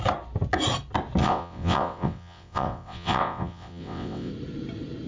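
Kitchen knife dicing an onion on an end-grain wooden cutting board: about ten uneven knocks of the blade through the onion onto the wood, stopping about three and a half seconds in.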